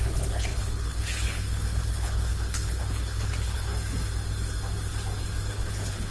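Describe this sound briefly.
A hot roasting tray of vegetables sizzling as they are turned with a utensil, with a few light scrapes against the tray, over a steady low hum.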